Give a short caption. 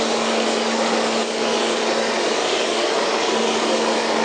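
Electric pressure washer running steadily, its pump motor giving a constant hum under the hiss of snow foam spraying from a foam lance onto a car.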